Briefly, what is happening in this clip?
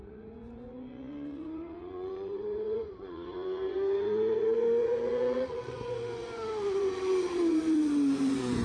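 Suzuki GSX-R600 K5 inline-four sportbike through a Mivv exhaust with the dB killer removed, accelerating hard up the road and past.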